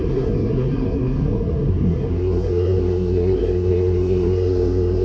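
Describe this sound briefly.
Small tiller outboard motor running at a steady high speed, pushing a jon boat across the water, with one held pitch that does not change.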